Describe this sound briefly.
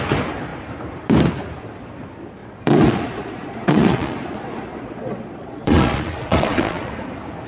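Aerial firework shells bursting overhead.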